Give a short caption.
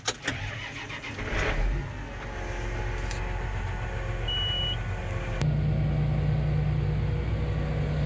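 John Deere tractor engine running steadily, heard from inside the cab.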